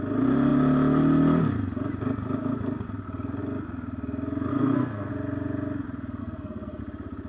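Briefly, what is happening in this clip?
Kawasaki Brute Force 300 ATV's single-cylinder four-stroke engine running while riding.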